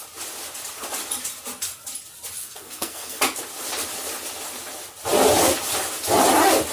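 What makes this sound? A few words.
dog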